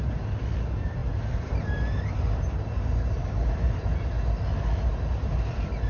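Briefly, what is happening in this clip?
Double-stack intermodal freight train rolling past on its well cars: a steady low rumble of wheels on rail.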